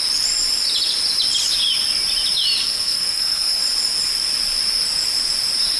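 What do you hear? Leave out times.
Rainforest ambience.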